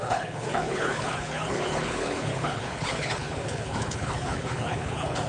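Dough rings and twists deep-frying in a wok of hot oil, sizzling steadily, with a few clicks of metal tongs against the dough and wok as they are turned. A steady low engine-like hum and market voices run underneath.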